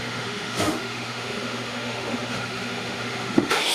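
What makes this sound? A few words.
miter saw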